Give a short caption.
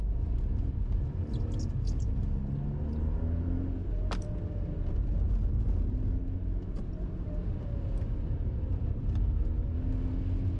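Mazda RX-8's two-rotor Renesis rotary engine on a track lap, revving up and easing off several times as it pulls through the gears, over a heavy rumble of road and tyre noise. A few sharp clicks stand out.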